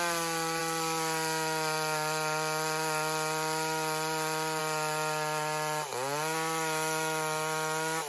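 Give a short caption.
Gas chainsaw cutting through conifer limbs and a log.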